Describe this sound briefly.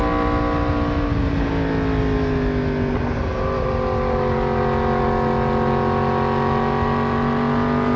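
Yamaha MT-10's crossplane inline-four engine heard from the rider's seat, its pitch rising and falling in long sweeps as it accelerates and eases off, with several sudden steps in pitch at gear changes. A steady low rush of wind and road noise sits under the engine.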